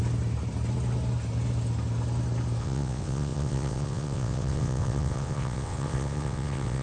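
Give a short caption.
1967 Ford Mustang's engine idling steadily: a low, even rumble that stays the same throughout.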